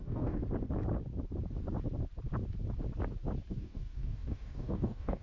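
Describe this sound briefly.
Wind buffeting the microphone on an exposed hilltop: a loud, gusty rumble that swells and eases throughout.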